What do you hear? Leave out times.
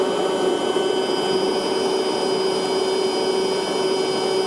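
Boeing 777-300 jet engine heard through the cabin window, spooling up to takeoff thrust.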